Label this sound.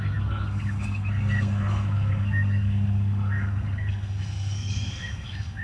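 birds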